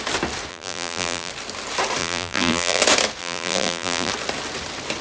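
Clear plastic bubble-wrap packaging being crinkled and pulled open by hand: continuous crackling, with a sudden loud crackle about two and a half seconds in.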